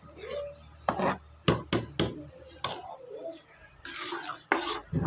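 A spoon stirring thick rice porridge in a metal pot, knocking against the pot several times.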